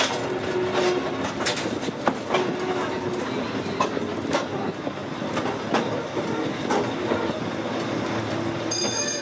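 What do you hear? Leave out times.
Volk's Electric Railway car running along the track, heard from on board.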